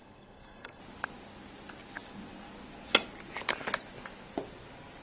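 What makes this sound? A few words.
clicks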